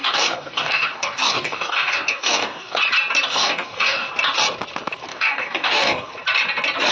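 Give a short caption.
Hand-cranked chaff cutter chopping green fodder.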